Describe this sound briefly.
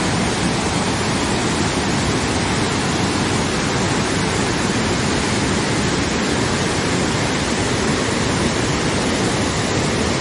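Waterfall cascading over rock ledges, a steady rush of white water.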